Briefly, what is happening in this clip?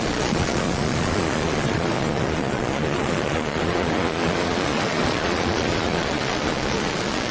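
Sea surf breaking and washing up on a sand beach.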